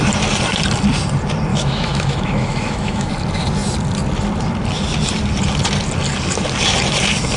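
Foil sandwich wrapper crinkling in scattered short crackles as it is handled, over a steady low rumble inside a car.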